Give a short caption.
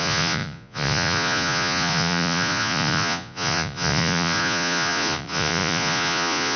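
Cordless drill-driver driving a long screw into a cabinet panel, the motor running in long pulls with several brief stops and restarts.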